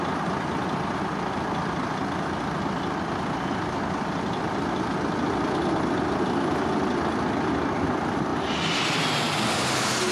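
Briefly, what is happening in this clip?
Jet airliner engines running, a steady rumbling noise heard as aircraft land and take off.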